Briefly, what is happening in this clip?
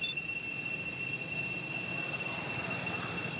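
Steady high-pitched drone of cicadas in the trees, over a low outdoor rumble.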